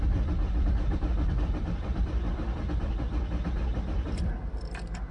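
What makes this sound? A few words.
diesel engine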